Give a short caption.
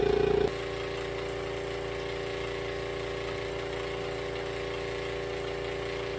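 Air compressor running with a steady hum.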